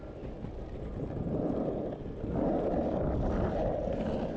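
Surf skate wheels rolling over a pump track: a steady rolling noise that gets louder about two and a half seconds in.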